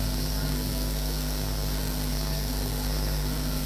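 Steady low electrical hum with faint hiss, unchanging throughout: the background noise of the recording itself, with no other sound.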